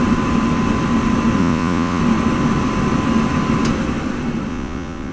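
Armstrong Ultra V gas furnace on a start attempt: a motor hums with a steady high whine. About three and a half seconds in there is a click, the whine cuts off and the hum fades; the furnace fails to light.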